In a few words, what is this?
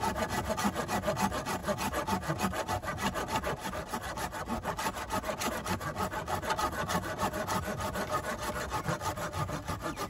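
hand saw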